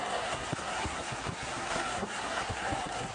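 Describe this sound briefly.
Strong wind rushing and buffeting the microphone, mixed with vehicle and road noise.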